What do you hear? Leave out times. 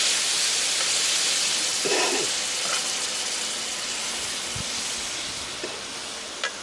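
Chicken pieces frying in a shallow iron pan over a wood fire, stirred with a slotted metal ladle: scattered light clicks of the ladle against the pan.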